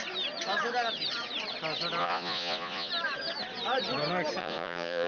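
A crowd of chicks peeping without a break: a dense run of short, high cheeps, each sliding down in pitch.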